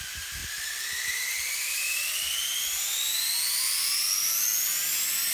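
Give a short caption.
Castle Creations 3800kv brushless motor and gear drivetrain of a 4x4 RC short-course truck, its wheels spinning free in the air to test whether the belted tyres balloon.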